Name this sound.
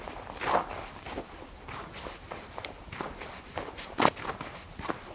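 footsteps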